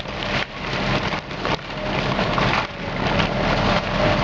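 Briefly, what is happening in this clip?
Wood cracking and splintering in a rapid string of sharp cracks as a hydraulic excavator's bucket tears into a wood-framed house.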